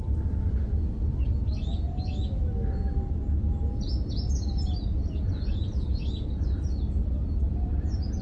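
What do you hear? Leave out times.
Wild birds singing: scattered high chirps.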